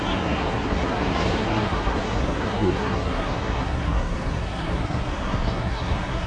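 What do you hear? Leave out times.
Steady rushing outdoor background noise with a few short, high bird chirps scattered through it.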